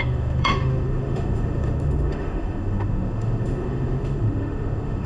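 A spoon clinking briefly against a ceramic plate while eating, a few short sharp clinks with the loudest about half a second in, over a low steady hum.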